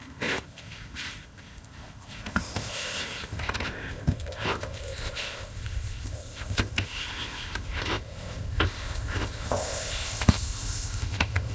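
Steady sizzling with scattered sharp crackles from bread cooking over a wood fire. A low steady hum comes in about two seconds in.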